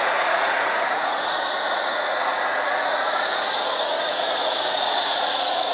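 A pressure washer drives a PF22.2 foam cannon, spraying a thick jet of snow foam onto car paint with a steady hiss.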